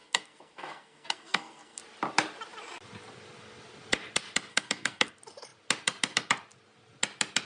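Wood chisel being struck to chop out the waste between saw cuts in a hardwood board: sharp knocks, scattered at first, then quick runs of several taps a second about halfway through and again near the end.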